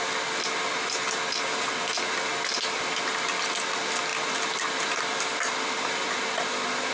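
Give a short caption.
Light clicks and taps as small first-aid items are set down and shifted on the plywood shelves of a wall-mounted pull-down cabinet, over a steady hiss.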